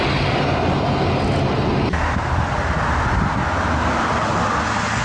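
Ilyushin Il-76 four-engine jet transport's turbofans running, a steady loud jet noise with a low hum underneath. The noise changes abruptly about two seconds in.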